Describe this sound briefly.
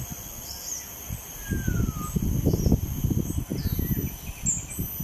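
Gusty low rumble of wind on the microphone, in uneven surges, over a steady high insect drone.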